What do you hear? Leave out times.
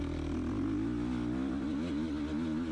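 Motocross dirt bike engine, heard up close from the rider, revving up and dropping off again and again as the bike accelerates and backs off around the track.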